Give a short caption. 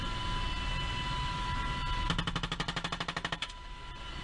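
UH-60 Black Hawk helicopter cockpit noise: steady rotor and turbine drone with a high whine, broken by machine-gun fire.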